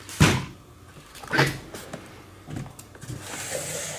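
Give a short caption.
Foam RC airplane parts and their plastic stands being handled on a worktable.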